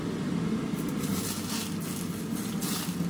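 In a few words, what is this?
sizzling oil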